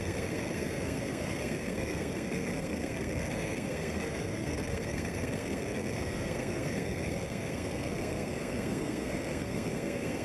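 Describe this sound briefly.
Comet FK12 biplane in flight: its engine and propeller running, heard under heavy wind rushing over a wing-mounted microphone, as one steady drone.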